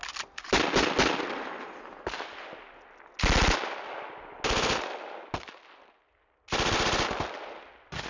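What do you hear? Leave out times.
Military machine guns and rifles firing: single shots and several rapid automatic bursts, each trailing off in an echo.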